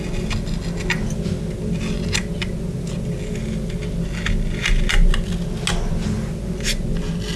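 Masking tape being peeled off a painted plastic model kit with metal tweezers: soft rasps of tape coming away and scattered small sharp clicks, the loudest cluster about four and a half seconds in.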